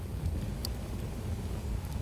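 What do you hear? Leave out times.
Wood campfire burning, with scattered sharp crackles and pops from the logs over a steady low rumble.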